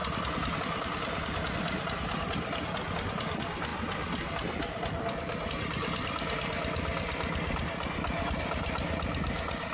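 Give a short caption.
A Kubota tractor's diesel engine running steadily under load while plowing.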